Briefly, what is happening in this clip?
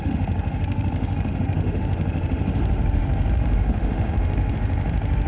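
Boat engine running steadily.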